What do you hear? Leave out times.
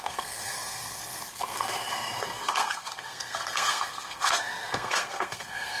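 Gloved hands handling small metal parts at an oil burner's fuel pump while its strainer is changed: a few sharp clicks and light knocks.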